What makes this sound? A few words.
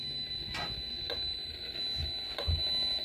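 RF meter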